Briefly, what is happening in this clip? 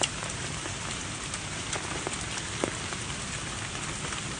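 Steady rain falling on forest leaves and ground: an even hiss dotted with many sharp drop ticks.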